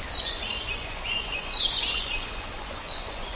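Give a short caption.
Birds chirping and calling: many short, high-pitched calls scattered throughout, over a steady hiss of background noise.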